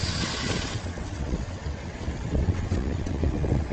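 Garden hose spraying water onto a car's alloy wheel and tyre, a steady hiss that stops about a second in. Low wind rumble on the microphone fills the rest.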